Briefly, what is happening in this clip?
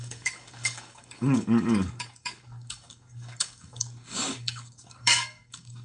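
A metal fork clicking and scraping against a plate, with eating noises between.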